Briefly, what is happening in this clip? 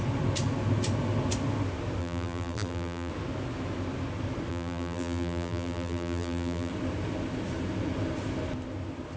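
Restaurant kitchen sounds over a steady equipment hum.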